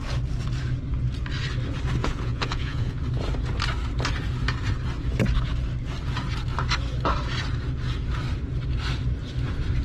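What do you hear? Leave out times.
Refrigerant line set (copper tubing in black foam insulation) being pulled by hand through a cramped ceiling space: irregular scraping and rustling with scattered small knocks and clicks, over a steady low hum.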